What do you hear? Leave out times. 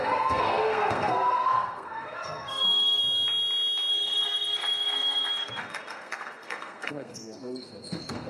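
Basketball being dribbled on a wooden sports-hall floor amid voices calling out, all echoing in the large hall.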